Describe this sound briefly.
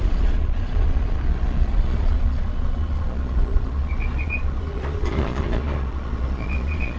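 Bus engine running with steady cabin rumble, heard from inside a moving bus.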